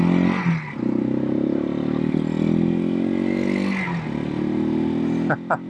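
Janus Halcyon 250's single-cylinder four-stroke engine accelerating through the gears under the rider. Its pitch climbs and drops back at an upshift about half a second in, climbs again, and drops at another upshift about three and a half seconds in. Near the end comes a quick run of short, high pulses, about six a second.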